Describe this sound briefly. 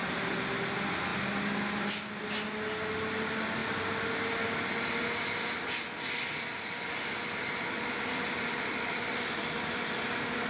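Borewell drilling rig running with its air compressor.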